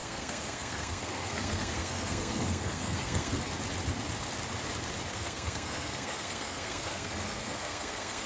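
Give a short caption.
Steady rain falling throughout.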